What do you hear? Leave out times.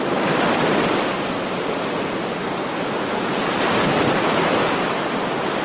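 Waves washing in.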